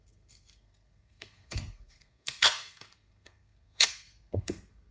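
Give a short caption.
Scattered clicks and taps of a laptop cooling fan and copper heat-pipe heatsink being handled and taken apart by hand, with some soft rustling between.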